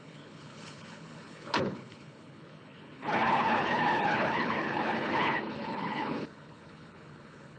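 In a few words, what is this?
car tyres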